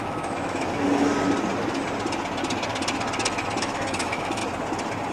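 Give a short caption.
BR Class 27 diesel locomotive's Sulzer six-cylinder engine idling steadily while the locomotive stands at the platform.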